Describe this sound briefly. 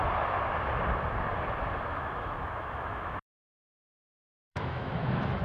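Boeing 737-800's CFM56-7B jet engines passing close by.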